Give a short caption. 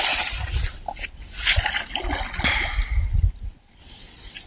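Water sloshing and splashing around the legs of a man wading in a shallow creek with a cast net.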